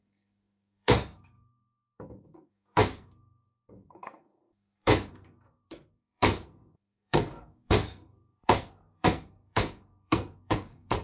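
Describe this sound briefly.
Hammer striking a steel pin punch to drive the pivot pin out of an old adjustable wrench held in a bench vise.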